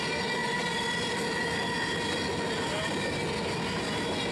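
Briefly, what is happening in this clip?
Union Pacific freight train's covered hopper cars rolling past, a steady rumble of wheels on rail with a continuous high wheel squeal ringing over it.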